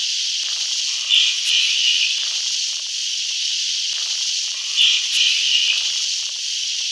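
Steady static hiss, like old videotape noise, with two brief louder bursts of noise about 3.7 seconds apart, suggesting a looped noise track.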